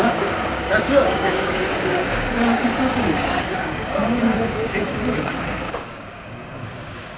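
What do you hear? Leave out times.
Busy street sound: several people talking over a vehicle engine running.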